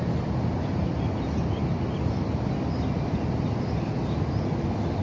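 Steady outdoor background noise, mostly a low rumble, with a few faint bird calls.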